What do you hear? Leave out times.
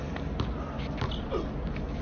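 A basketball being dribbled on an outdoor court: a handful of separate, irregularly spaced bounces over a steady background hiss.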